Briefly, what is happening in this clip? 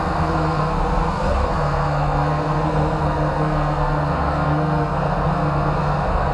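Quadcopter drone's motors and propellers buzzing steadily, heard up close from the camera mounted on the drone, their pitch drifting slightly as it flies.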